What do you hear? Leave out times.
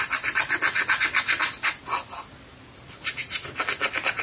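Metal-tipped dotting tool scraping and crushing pressed eyeshadow in a plastic palette.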